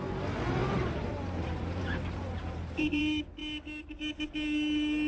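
A vintage open touring car's engine runs as the car approaches. About three seconds in its horn honks: a burst of short toots, then a long held blast on one steady tone.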